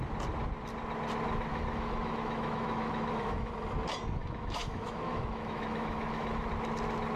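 Massey Ferguson 4610M tractor's diesel engine running while its hydraulics close the arms of a three-point-mounted bale unroller. A steady tone fades out about three and a half seconds in, and two sharp clicks come about half a second apart soon after.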